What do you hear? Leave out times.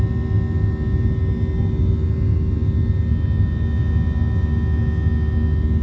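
Cabin noise of a Boeing 737-700 climbing after takeoff: its CFM56-7B jet engines give a steady low rumble with several steady whining tones over it.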